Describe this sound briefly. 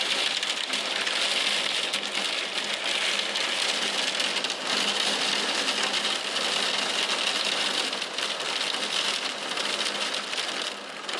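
Torrential rain mixed with hail pelting down, a dense hiss shot through with many sharp hits.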